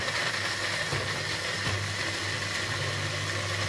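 Single-serve bullet-style blender running steadily, its motor humming as the blades grind coconut, onion, tomato, garlic and soaked dried red chillies with water into a wet curry paste. It is loudest at the start and eases slightly near the end as the mix turns smooth.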